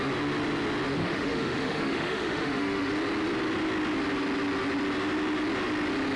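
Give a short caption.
Syma X5C-1 quadcopter's four small brushed motors and propellers whining loudly, heard close up from the drone's own camera, the pitch wavering as the throttle is worked.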